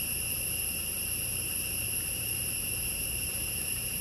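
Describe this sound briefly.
A steady, unbroken, high-pitched chorus of forest insects buzzing, with a low rumble underneath.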